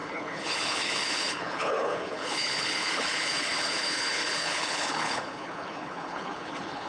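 Cordless power drill/screwdriver running twice with a steady high whine, a short run of about a second and then a longer one of about three seconds, fastening a wood shingle element to the wall; a knock between the runs and another as the second run ends.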